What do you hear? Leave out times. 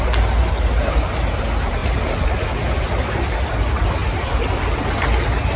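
Water splashing and bubbling steadily from small fountain jets in a shallow ornamental pool, over a steady low rumble.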